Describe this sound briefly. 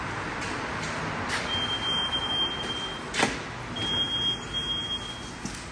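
SkyTrain noise in a station.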